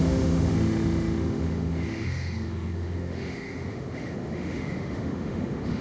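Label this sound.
bird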